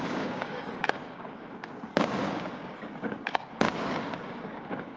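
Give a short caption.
Aerial fireworks bursting.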